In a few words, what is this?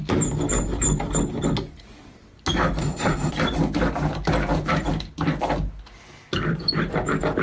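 ink brayer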